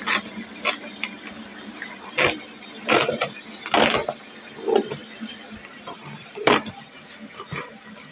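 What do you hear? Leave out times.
Scissors cutting through a woven polypropylene sack, an irregular series of sharp snips with the plastic crinkling.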